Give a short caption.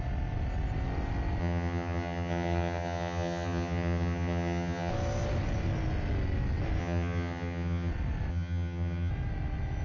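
An S5000 open-wheel race car's Ford Coyote 5.0-litre V8, heard on board, revving up and down through the corners, climbing in pitch and dropping back several times as the driver accelerates, shifts and lifts. A steady low rumble runs underneath.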